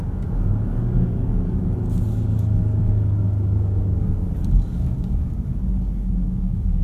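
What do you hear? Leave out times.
The 2018 Land Rover Discovery's turbodiesel six-cylinder under way, heard from inside the cabin: a low, steady engine drone over tyre and road noise.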